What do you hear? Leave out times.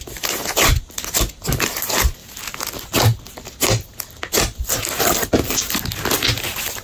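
Hands kneading, folding and squeezing a large mass of glossy clear slime mixed with coloured slimes. It gives a dense run of irregular sticky crackles and sharp pops.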